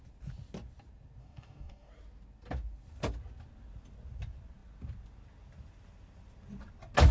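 Scattered light knocks and clicks of someone handling things inside a van, then one loud thump about seven seconds in, typical of a van door being shut.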